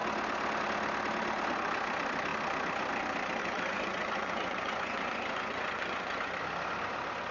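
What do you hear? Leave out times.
Case backhoe's four-cylinder diesel engine running steadily.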